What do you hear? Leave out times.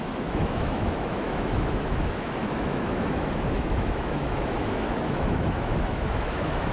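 Whitewater rapid rushing steadily around a raft. It is heard up close from the boat, with wind buffeting the microphone.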